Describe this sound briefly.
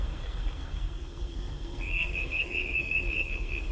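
Outdoor ambience with animal calls.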